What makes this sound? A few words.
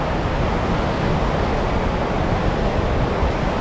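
ocean surf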